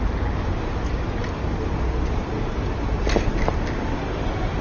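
Steady low rumble of wind and road noise from a moving mamachari city bicycle, with a few short clicks or rattles a little past three seconds in and again at the very end.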